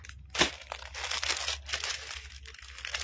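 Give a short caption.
Clear plastic garment packaging crinkling and rustling as it is handled.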